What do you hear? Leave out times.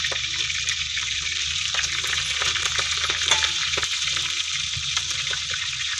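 Whole raw chicken leg pieces sizzling in hot oil in a wok.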